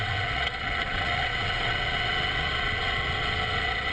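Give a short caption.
BMW motorcycle engine running while riding, with wind and road noise.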